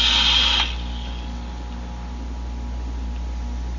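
Hiss of a vape being drawn on: air rushing through a freshly dripped atomizer as its coil fires, cutting off about a second in. A faint steady low hum follows.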